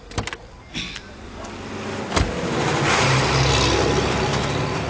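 A lorry passing close by on the road, its engine hum and road noise swelling and then fading. Before it come two light clicks and a sharp knock.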